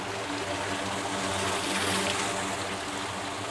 Vyskov, Czechia - whirl
whirl from place where the upper lake streams to the lower lake of the sedimentation pool.